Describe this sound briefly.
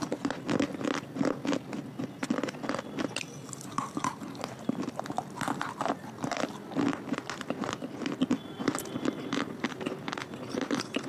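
Crunching and chewing of broken clay-pot pieces: dense, irregular sharp cracks as the hard clay is bitten and ground between the teeth.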